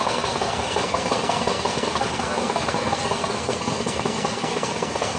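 Running noise of an Indian Railways LHB passenger coach at speed, heard from aboard: a steady rumble of wheels on rail with a dense fine rattle and no distinct clickety-clack beat.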